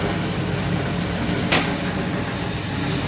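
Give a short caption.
Meat band saw running with its blade cutting through a large block of marbled beef.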